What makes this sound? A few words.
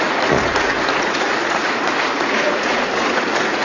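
applause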